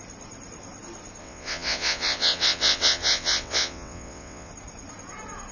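Parrot chick giving a rapid series of about ten short squawks, roughly five a second, for about two seconds, starting about two seconds in.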